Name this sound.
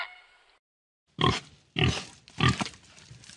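pig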